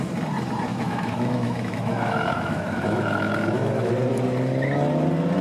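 Mitsubishi Lancer Evolution's turbocharged four-cylinder engine pulling hard through an autocross run, its note rising steadily in pitch over the second half, over a haze of tyre noise.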